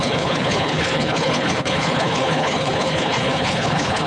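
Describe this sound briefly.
Drill press running, its twist drill boring down into a metal block held in a vise. Steady machine noise with a fast, even ticking.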